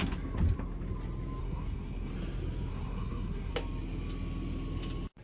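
Electric slide-out motor of a Class A Winnebago RV running as the bedroom slide extends: a steady low drone with a faint whine, with a loud thump about half a second in and a few light clicks.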